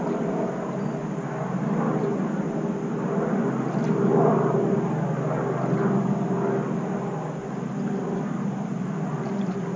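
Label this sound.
engine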